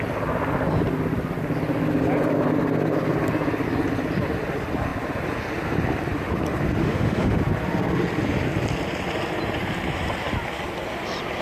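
A low, steady engine drone under wind noise on the microphone, with faint voices in the background.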